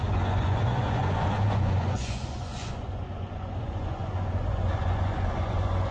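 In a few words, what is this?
diesel truck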